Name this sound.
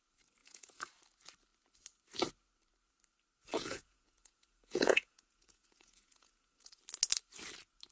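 slime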